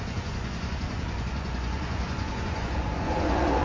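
A steady low background hum, growing slightly louder near the end.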